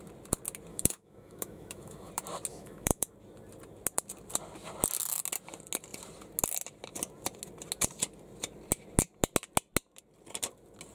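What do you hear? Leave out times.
Plastic wrapper being picked at and peeled off an LOL Surprise Under Wraps capsule by fingers: scattered sharp crackles and clicks.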